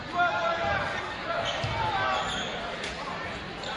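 A basketball being bounced on a hardwood gym floor, with voices echoing around the hall.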